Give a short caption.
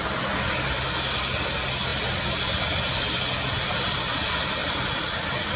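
Airbus A350's Rolls-Royce Trent XWB turbofan engines running steadily as the airliner taxis: an even rushing jet noise over a low hum.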